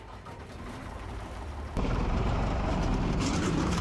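A 1980s Ford 3000 tractor's engine running, then turning abruptly louder and heavier about two seconds in.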